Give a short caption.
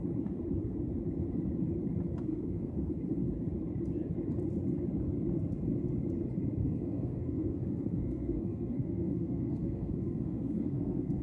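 Jet airliner cabin noise heard from a window seat over the wing in flight: a steady deep rush of engine and airflow noise, with a faint thin whine held high above it.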